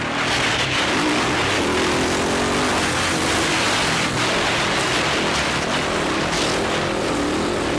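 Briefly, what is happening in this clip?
Motocross bike engines revving hard, the pitch rising and falling again and again with throttle and gear changes.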